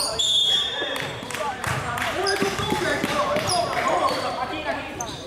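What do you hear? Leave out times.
Basketball game in a large, echoing indoor gym: the ball bouncing on the hardwood court, with players' and onlookers' voices calling out.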